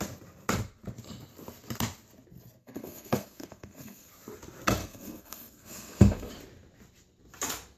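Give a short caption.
Scissors cutting packing tape on a cardboard shipping box, with scattered snips, taps and rustles as the cardboard flaps are worked open.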